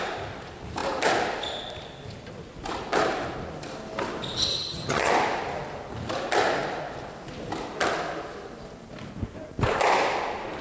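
Squash rally: the ball is struck by rackets and hits the walls as a sharp echoing knock about every one and a half seconds, with a few brief squeaks of court shoes on the wooden floor.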